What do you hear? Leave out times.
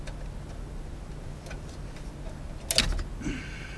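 Small ticks and clicks of a plastic wiring connector being handled and unplugged from the back of a car radio.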